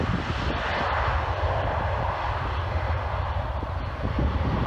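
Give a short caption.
Jet engines of a Boeing 737-400 freighter during its landing rollout, a steady, broad rushing noise, with wind buffeting the microphone underneath.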